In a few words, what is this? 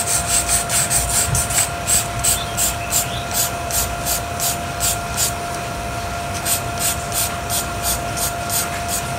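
pencil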